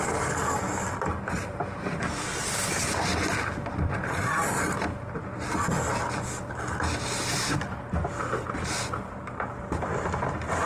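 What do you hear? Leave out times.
ATG tape gun drawn along mat board, laying strips of transfer tape.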